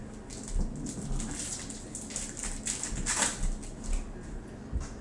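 Trading cards and card packs being handled on a table: a quick run of papery swishes and rustles, loudest about three seconds in, then a quieter stretch.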